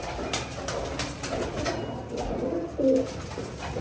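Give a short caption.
Several domestic pigeons cooing, their low calls overlapping throughout, with scattered short clicks and taps among them.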